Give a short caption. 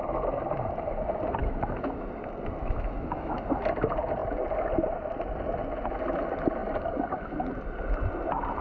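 Muffled underwater sound from a snorkeler's camera: gurgling water with the steady drone of boat engines carried through the water.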